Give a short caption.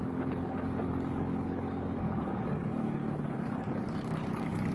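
Briggs & Stratton LO206 four-stroke single-cylinder kart engine running at racing speed, heard onboard, its pitch rising and falling several times as the throttle changes.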